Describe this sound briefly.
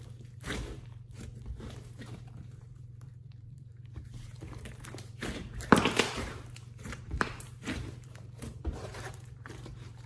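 Hands kneading, squeezing and stretching a large lump of sticky slime mixed with clay and glitter: irregular clusters of quick wet crackles and clicks as it is pressed and pulled apart.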